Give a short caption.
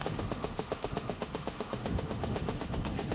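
Dye DM4 electropneumatic paintball marker firing in long, fast strings of shots.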